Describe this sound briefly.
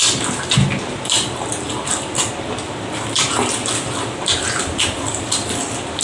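Close-up eating sounds of a man eating roast pork leg and rice by hand: irregular wet smacks and clicks from chewing and lips, along with fingers pulling the meat apart.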